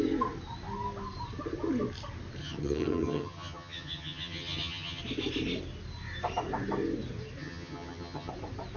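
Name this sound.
pigeon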